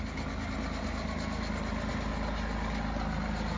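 An engine idling steadily, with the quick rasping strokes of a small hand saw cutting through the shell of a cooked giant lobster claw over the top.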